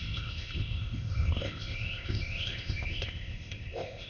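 Several wild birds chirping and calling in short, repeated, falling notes, over a low steady rumble, with two light taps about three and four seconds in.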